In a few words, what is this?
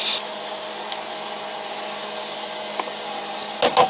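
espresso machine steam wand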